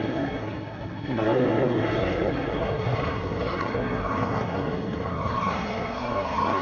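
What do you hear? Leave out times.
Kamov Ka-26 helicopter in flight, its twin radial piston engines and coaxial rotors running steadily.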